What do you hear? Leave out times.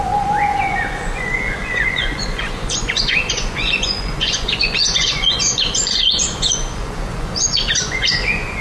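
Woodland songbirds singing in spring: several birds' quick, high warbling and chirping phrases overlap.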